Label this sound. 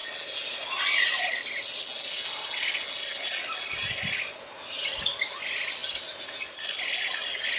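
fishing reel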